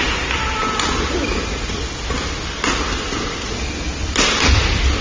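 Badminton rally: rackets striking a shuttlecock with sharp smacks a second or two apart, ringing briefly in the hall. The last two hits come close together near the end. Brief squeaks of court shoes sound between the hits.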